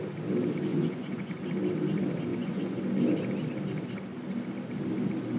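Small birds chirping in short, repeated high notes over a steady low rumble.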